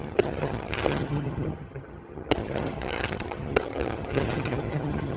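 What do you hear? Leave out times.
Fireworks and firecrackers going off all around in a dense, near-continuous run of bangs and crackles.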